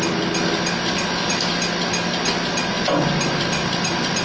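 A pause in the playing: the nylon-string acoustic guitar's last notes ring out and fade within the first second. Then a faint room hum remains with light regular ticking, and a short handling bump comes about three seconds in as the phone is moved.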